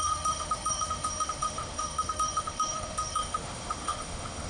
Monteils, Sheep and Goats
The noise is not due to the manipulation noise but the animals walking near the microphone.